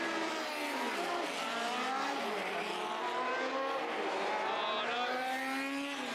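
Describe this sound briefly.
Historic racing cars' engines at full throttle, accelerating and passing one after another, their pitch rising through the gears and dropping as each car goes by. The sound changes abruptly several times as one clip gives way to the next.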